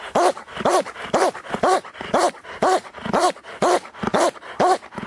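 Large shepherd-type dog barking aggressively at a training helper's bite pillow, in a steady rhythm of about two barks a second: the guard barking of protection training.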